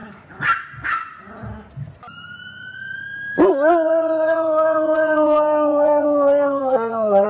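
A dog barks twice sharply, then a dog howls: one long, loud, steady howl that drops a little in pitch near the end.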